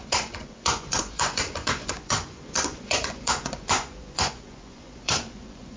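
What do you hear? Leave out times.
Typing on a computer keyboard: about twenty quick keystroke clicks at an uneven pace.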